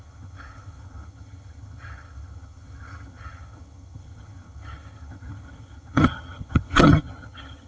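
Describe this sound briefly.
A mountain biker breathing hard.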